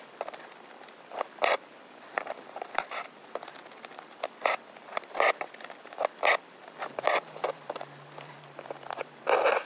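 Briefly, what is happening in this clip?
A hand-embroidery needle and thread working through fabric held taut in an embroidery hoop.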